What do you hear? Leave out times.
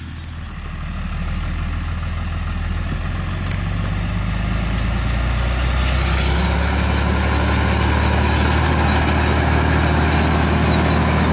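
John Deere 3350 tractor's six-cylinder turbo diesel engine running steadily under load while pulling a seed drill.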